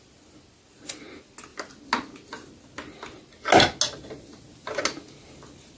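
Metal spanner clinking and tapping against the drive-belt tensioner and engine parts as it is fitted to slacken the ribbed belt, a string of light clicks with one louder knock a little under three and a half seconds in and another about a second later.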